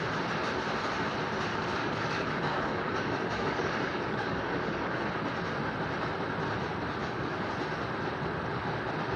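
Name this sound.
train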